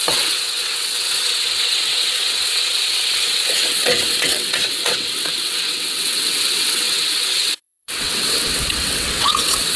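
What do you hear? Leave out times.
Fatty pork cuts and pork leg cubes sizzling steadily as they sear in a wide plough-disc paella pan over a wood fire, with scattered clicks.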